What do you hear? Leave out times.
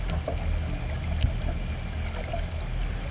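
Underwater ambience picked up by a GoPro inside its waterproof housing: a steady low rumble with a few faint scattered clicks.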